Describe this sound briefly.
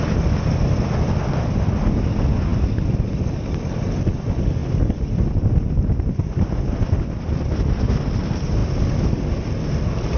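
Onboard sound of a Honda-engined race kart running steadily at reduced pace under a full-course yellow, with wind buffeting the camera microphone.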